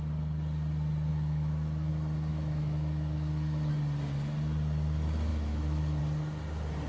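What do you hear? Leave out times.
Engine of a Watanabe tracked mini dumper running loudly and steadily close up as the machine drives along, its note stepping down and back up several times.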